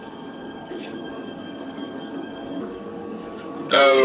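Steady low rumble with a few faint knocks from a TV drama's soundtrack, the ambience of a dark train compartment.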